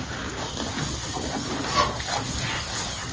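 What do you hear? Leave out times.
Two young English Longhorn calves feeding on hay.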